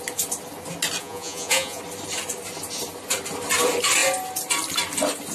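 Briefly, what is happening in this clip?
Metal ladle stirring rice in watery chicken gravy in a steel pot.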